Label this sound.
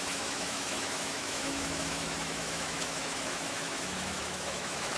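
rain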